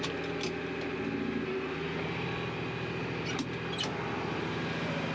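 International Harvester 3288 tractor's diesel engine running steadily, the baler's PTO shut off, with a few light clicks and knocks.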